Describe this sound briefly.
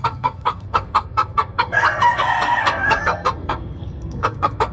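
Gamefowl chickens clucking in rapid short calls.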